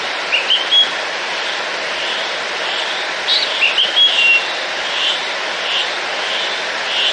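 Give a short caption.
Birds chirping and whistling.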